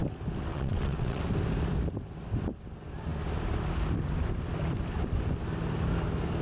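Strong wind buffeting the microphone over rough, choppy river water, with the low steady drone of a boat engine underneath.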